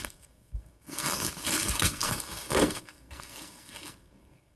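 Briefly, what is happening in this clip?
Packing tape being peeled and torn from white cardboard boards, with crinkling of the wrapping, in several bursts of ripping separated by pauses.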